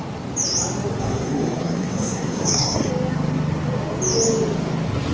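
A bird's short, high chirp that dips and rises in pitch, repeated three times about every second and a half to two seconds.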